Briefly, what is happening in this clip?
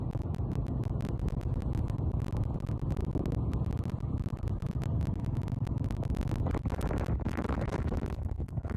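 Motorcycle running steadily at road speed, heard from on the bike as a constant low rumble of engine and wind on the microphone.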